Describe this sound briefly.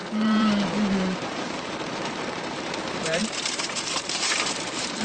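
Rain falling steadily on a car's roof and windows, heard from inside the cabin.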